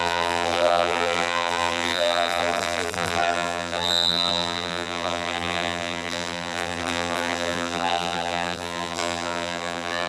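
Basketball game in an arena: a ball bouncing on the court among crowd and player voices, with two short high-pitched tones, one about one and a half seconds in and one about three and a half seconds in.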